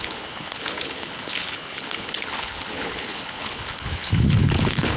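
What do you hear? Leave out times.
Mostly quiet outdoor sound with faint, distant voices and small scattered crunches and clicks, like snowshoes treading on snow.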